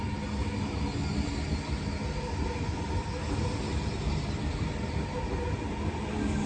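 Double-deck electric passenger train running past the platform: a steady rumble of wheels on the rails that holds evenly throughout.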